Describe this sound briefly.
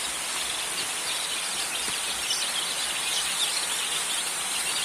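A brood of native chicken chicks peeping, many high cheeps overlapping without pause over a steady high hiss.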